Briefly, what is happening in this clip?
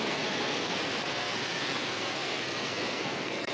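A rain-swollen creek rushing steadily.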